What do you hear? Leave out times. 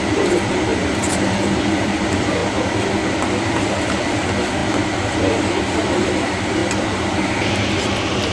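Steady machine hum with a rushing noise over it.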